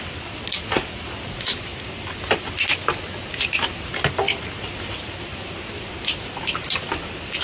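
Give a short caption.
Pruning shears snipping hydrangea stems into cuttings.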